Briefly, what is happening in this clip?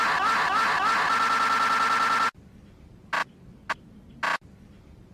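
The screaming-marmot meme scream, edited and stacked.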